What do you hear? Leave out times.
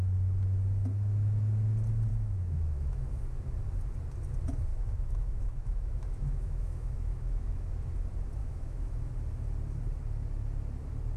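Car engine and road rumble heard from inside the cabin: a steady low hum while stopped.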